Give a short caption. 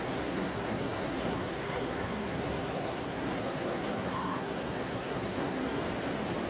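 White-water river rapids rushing: a loud, steady noise of churning water.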